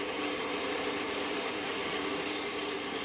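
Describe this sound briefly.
Sandpaper held by hand against a wooden workpiece spinning on a wood lathe: a continuous rasping hiss over the steady hum of the lathe motor. The highest part of the hiss drops out briefly several times.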